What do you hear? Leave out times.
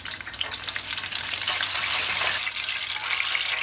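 Breaded chicken fried steak and egg rolls frying in hot peanut oil in an electric deep fryer.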